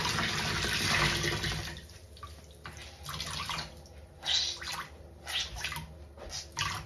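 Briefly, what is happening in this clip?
Water-soaked sponges squeezed by hand in a basin of sudsy water.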